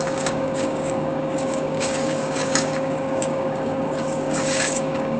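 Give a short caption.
Paper pattern pieces and fabric being handled and slid over a cutting mat: scattered soft rustles and light taps.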